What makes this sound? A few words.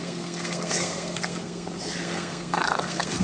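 water splashing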